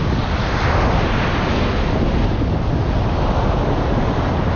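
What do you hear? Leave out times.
Ocean surf breaking and washing up a sandy beach, swelling with each wave, with wind buffeting the microphone in a steady low rumble.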